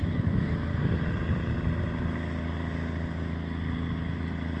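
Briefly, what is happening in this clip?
Steady low engine drone of the Lakeland Queen sternwheel paddle boat pulling away, under a churning wash of water from its paddle wheel.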